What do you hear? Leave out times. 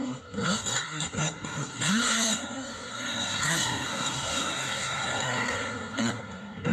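Motocross dirt bike engine revving as it is ridden hard around a dirt track.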